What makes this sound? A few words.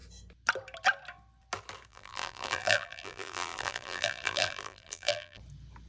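ice cubes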